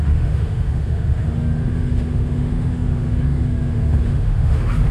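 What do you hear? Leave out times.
Jeep driving slowly up a dirt trail, heard from inside the cabin: a steady low rumble.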